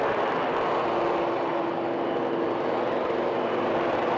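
AgustaWestland AW159 Wildcat HMA Mk2 helicopter hovering low: the steady, loud noise of its twin turboshaft engines and rotors, with a constant whine.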